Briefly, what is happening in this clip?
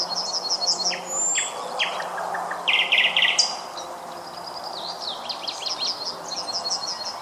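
Dawn-chorus-style spring birdsong: several songbirds singing at once, with overlapping high trills, rapid repeated notes and short whistles. A steady background hiss runs underneath.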